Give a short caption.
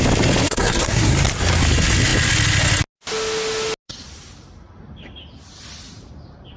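Heavy wind buffeting on the microphone of a moving rider's camera.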